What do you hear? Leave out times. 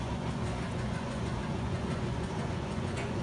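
Honey-extracting equipment running steadily: an even motor hum with a constant low tone and a light mechanical clatter.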